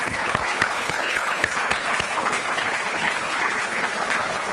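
Audience applauding: many hands clapping in a dense, steady patter that starts to fade at the very end.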